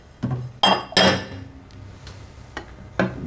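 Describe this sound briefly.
Porcelain plates, bowls and chopsticks clinking as dishes are turned over and handled on the table: short, sharp clinks coming singly or in quick pairs at irregular intervals.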